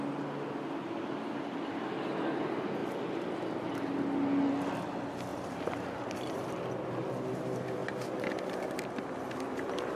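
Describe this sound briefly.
Motor vehicle engines droning.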